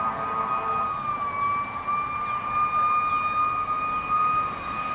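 Siren of a Pierce fire rescue truck sounding a steady high wail, dipping slightly in pitch and settling about one and a half seconds in. A lower, chord-like horn blast sounds with it during the first second and then stops.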